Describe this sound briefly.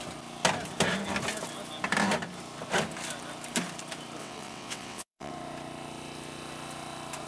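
The small engine of a hydraulic rescue tool's power unit runs steadily.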